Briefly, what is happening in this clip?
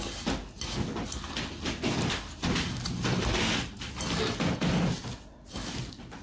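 Ground chicken, rusk crumbs and spices being mixed by hand in a glass bowl: irregular soft squishing and rustling of the wet mince.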